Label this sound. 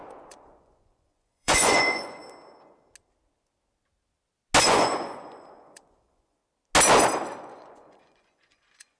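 pistol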